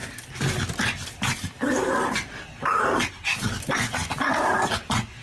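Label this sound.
dog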